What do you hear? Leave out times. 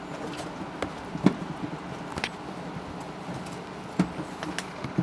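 Irregular light taps, scuffles and clicks of small puppy paws and claws moving about on puppy pads, with a few sharper clicks among them.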